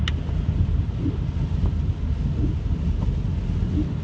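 Steady low rumble inside a car driving on a rain-soaked freeway in a heavy downpour: tyres on wet road and rain on the car, with the windshield wipers sweeping. A faint bump comes about every second and a half, and a single click sounds just after the start.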